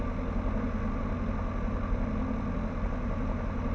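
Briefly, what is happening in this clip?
A Cessna 152's four-cylinder Lycoming engine and propeller idling steadily, heard from inside the cockpit.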